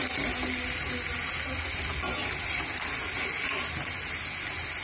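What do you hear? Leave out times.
Litti, sattu-stuffed wheat dough balls, deep-frying in oil in a kadhai over a medium flame, a steady sizzle throughout. A handful of sharp clicks come from the metal slotted spoon and tongs knocking the pan as the balls are turned.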